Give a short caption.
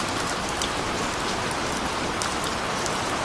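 Gentle rain falling steadily: an even hiss with scattered sharp ticks of individual drops hitting a surface.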